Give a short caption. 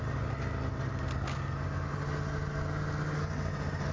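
Yamaha snowmobile engine running under way, its pitch rising and falling with the throttle.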